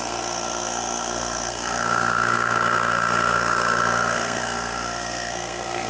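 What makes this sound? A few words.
air pump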